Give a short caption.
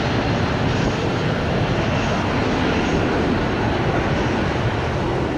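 Boeing 757 twin turbofan engines spooling up to takeoff thrust.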